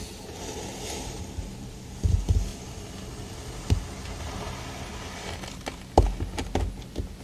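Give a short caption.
Plastic knife slicing through a packed block of kinetic sand close to the microphone: soft, crumbly scraping and crunching, broken by scattered sharp crackles and soft thuds.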